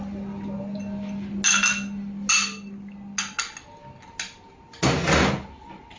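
Kitchen cookware knocking and clinking as seasoned raw fish is handled in a pan: several sharp knocks in the middle, then a short rustling burst about four and a half seconds in, over a steady low hum in the first half.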